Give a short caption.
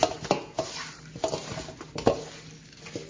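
Chicken feet being mixed by hand with spice marinade in a stainless steel bowl: wet squelching and scraping, with irregular knocks of the feet against the bowl.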